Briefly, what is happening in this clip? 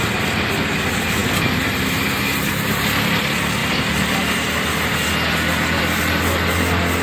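Road traffic.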